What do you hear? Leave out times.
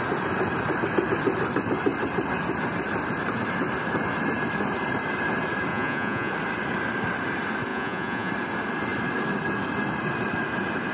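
Freight wagons (refrigerator cars, boxcars and gondolas) rolling past at speed.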